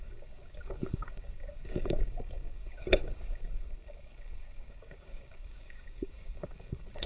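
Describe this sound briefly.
Water sloshing and gurgling around a small fishing boat.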